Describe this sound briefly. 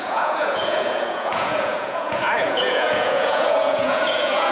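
A basketball bouncing and being dribbled on a hardwood gym floor, with a couple of brief shoe squeaks and players' voices, all echoing in a large hall.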